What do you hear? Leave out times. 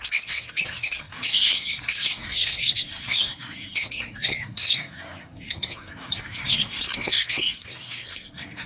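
Lovebirds (rosy-faced and Fischer's) chattering: a dense, unbroken run of rapid high-pitched chirps and squawks.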